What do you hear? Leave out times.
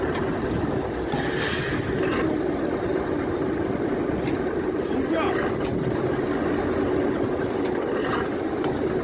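A vehicle engine running steadily while a cow is hoisted out of a hole by rope.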